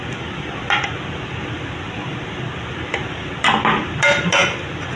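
Metal spoon clinking against the dishes while yogurt is spooned onto chaat: one tap about a second in, then a quick run of clinks near the end, the two sharpest close together.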